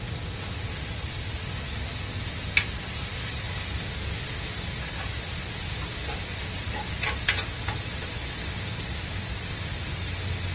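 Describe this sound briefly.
Beef brisket slices and bean sprouts sizzling in a hot griddle pan, a steady hiss, with scattered sharp clacks of wooden tongs against the pan as the food is tossed.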